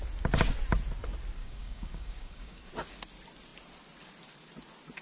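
Insects chirring steadily in a high-pitched band. A few sharp knocks and a low rumble come in the first second or so, with one more click about three seconds in.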